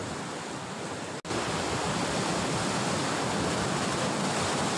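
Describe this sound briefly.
Steady rush of sea surf breaking against the shore and rocks.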